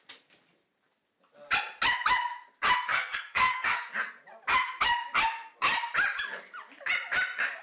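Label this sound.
puppy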